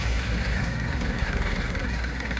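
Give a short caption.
Diesel engine of a JCB 3DX backhoe loader running steadily under load as the backhoe digs.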